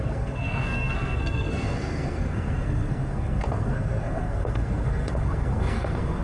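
Street background of a steady low traffic rumble. From about halfway through come footsteps of hard-soled shoes on pavement: sharp, separate clicks just under a second apart.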